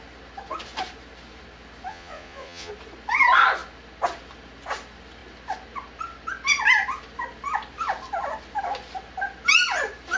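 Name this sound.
puppy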